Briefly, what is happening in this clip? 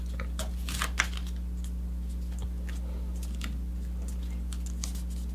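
A sheet of paper being folded and creased by hand.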